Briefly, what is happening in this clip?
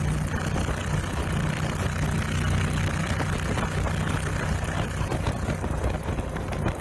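The engine of a small open go-kart-style car running steadily as it drives along the road, with wind rushing over the microphone.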